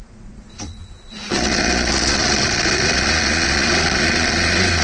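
Impact wrench hammering steadily for about four seconds, starting a little under one and a half seconds in, snugging a sway bar mounting bolt ahead of torquing.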